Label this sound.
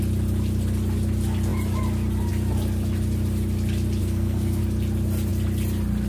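rooster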